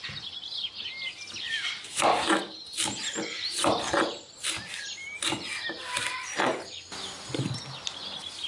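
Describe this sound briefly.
Chef's knife chopping bell peppers and a red chili on a wooden cutting board.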